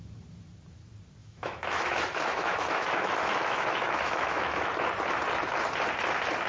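Audience applause breaking out suddenly about one and a half seconds in, after a short lull, and going on steadily.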